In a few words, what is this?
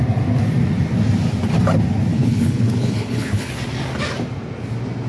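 movement noise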